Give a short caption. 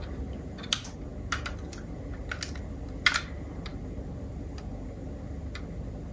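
Light clicks and taps from diecast model cars being handled.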